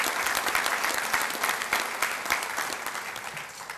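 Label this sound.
applause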